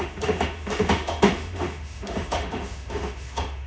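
Metal tongs pushing a paper towel across the hot plate of an electric grill-and-griddle, a run of short scraping and rubbing strokes that clean off cooked-on crust, over a steady low hum.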